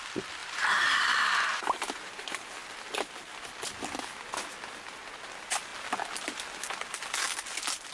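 Plastic food packaging being handled and opened, with a loud half-second rustle about half a second in, followed by scattered crinkles and clicks. Rain hisses steadily on the car.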